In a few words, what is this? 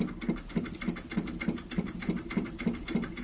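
lockpick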